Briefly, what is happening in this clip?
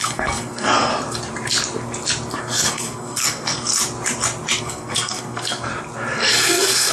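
Close-up eating sounds of a man biting into and chewing Korean fried chicken, with many short sharp clicks and smacks of mouth and crust, over a steady low hum.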